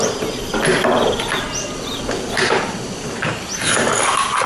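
A strip of brad nails is slid into the magazine of a Modern M30F-U electric nailer, making plastic and metal scraping and small clicks. A louder run of rattling and clicks comes near the end as the magazine is pushed shut.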